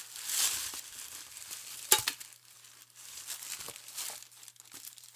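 Rustling and crinkling of black packing wrap being pulled out of a cardboard box, with one sharp knock about one and a half seconds in.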